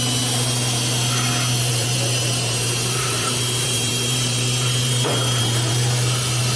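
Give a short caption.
4-axis CNC router spindle running steadily, its cutter milling a block of polystyrene foam, with a constant hum and a high whine over the rasp of the cut.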